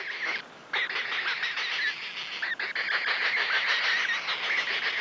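White-faced heron chicks giving begging calls during a feeding: several nestlings calling over one another in a dense, continuous chorus of high chattering calls. The calls break off briefly about half a second in.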